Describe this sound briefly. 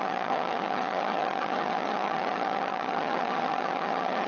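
Vehicle engine idling steadily, with a steady whine held over it.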